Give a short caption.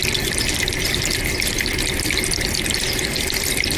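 Water trickling down the stacked slate strips of a floor water-wall fountain: a steady, faint trickle with many small drips.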